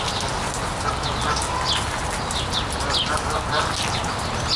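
Small birds chirping in short, falling high notes, about one or two a second, over a steady low rumble.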